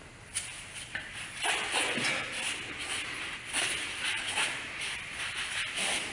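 Soft rustling and brushing of forearms and clothing as two people press against each other in a partner drill, with a few scattered light taps and shuffles.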